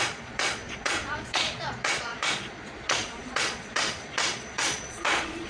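Hammer striking a wooden chair frame in a steady rhythm, about two sharp blows a second, driving it tight to firm up a wobbly joint.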